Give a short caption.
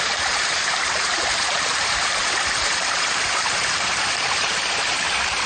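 Small rocky stream running and gurgling over stones, a steady rush of water.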